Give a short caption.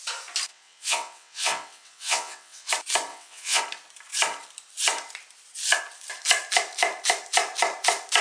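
Santoku knife chopping vegetables on an end-grain wooden cutting board. It starts with slow, separate cuts.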